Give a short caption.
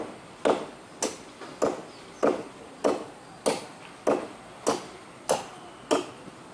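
A coconut palm being chopped with a hand-held blade.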